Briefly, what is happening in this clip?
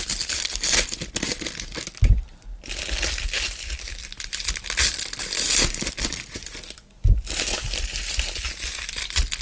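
Foil wrappers of Panini Prizm basketball card packs being torn open and crumpled by hand: bursts of crinkling and tearing with short lulls between them and a few soft thuds.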